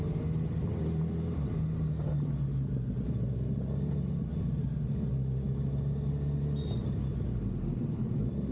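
Kawasaki Ninja 1000SX's inline-four engine running steadily under way, its note shifting in pitch a couple of times, about one and a half and six and a half seconds in, as the throttle changes.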